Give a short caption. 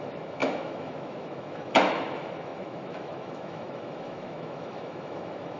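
Assembly-line factory hall.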